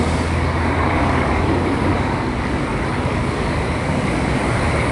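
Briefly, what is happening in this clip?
Road traffic on a busy highway: a steady low engine hum with vehicles passing.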